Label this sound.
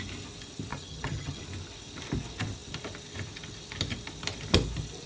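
circuit board handling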